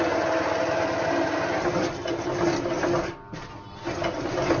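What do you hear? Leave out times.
Belt-driven meat grinder running steadily as it grinds wafer biscuits through its plate, with a steady hum.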